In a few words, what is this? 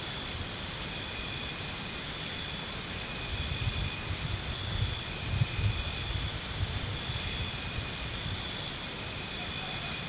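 insect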